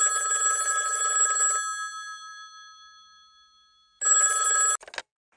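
A rotary-dial telephone's bell ringing: one ring of about two seconds whose tone dies away slowly, then a second ring cut short after under a second. A few clicks follow as the handset is lifted.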